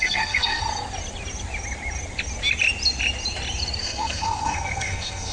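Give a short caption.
Several birds calling in the bush: scattered short chirps and a few rapid trills, over a low steady rumble.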